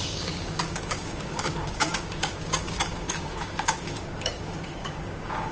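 Metal spoon clinking and scraping against a glass bowl while whisking an egg and chopped-vegetable batter: a quick, irregular run of light clicks.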